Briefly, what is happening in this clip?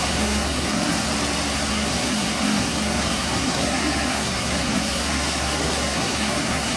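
Barn fan running steadily: a constant motor hum over an even rush of moving air.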